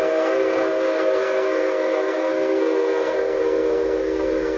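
Steam locomotive whistle, the C57's, blowing one long steady chord of several notes, as the signal that opens the turntable show.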